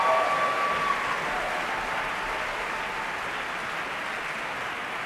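Audience applauding, slowly fading, with a held cheer over the clapping in the first second.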